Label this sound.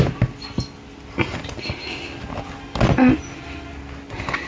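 spoon and bowl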